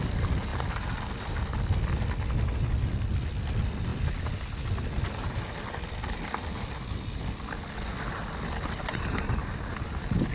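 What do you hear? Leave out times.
Electric mountain bike ridden over rough ground: wind on the microphone and a steady rumble from the tyres, with scattered knocks from the bike over bumps and a steady high whine.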